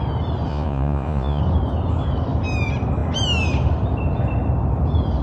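Wild birds calling: a scatter of short, downward-sliding chirps, with two louder, harsher calls a little over halfway through, over faint steady background noise.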